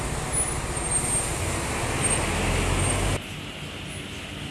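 Street traffic noise: a passing vehicle's low engine rumble swells, then cuts off suddenly about three and a half seconds in, leaving a quieter traffic hum.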